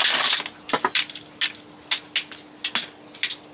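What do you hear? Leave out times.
Household handling sounds: many quick clicks, taps and clatters, with patches of crinkling, as objects are picked up and set down on a hard surface.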